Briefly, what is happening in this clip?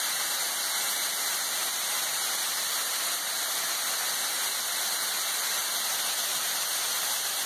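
A tall waterfall: a steady, even rush of water pouring down a rock face.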